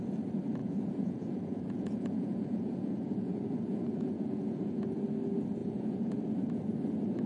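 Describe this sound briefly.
Steady, low noise of engines and airflow inside a jet airliner's cabin in flight.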